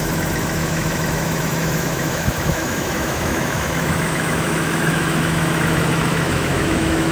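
Toyota Coaster bus's 1HZ 4.2-litre straight-six diesel engine idling steadily.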